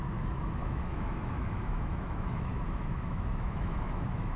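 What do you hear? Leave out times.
Steady road, tyre and wind noise heard inside the cabin of a 2022 Audi A3 35 TFSI cruising on a highway, with its 1.5-litre turbocharged four-cylinder humming underneath.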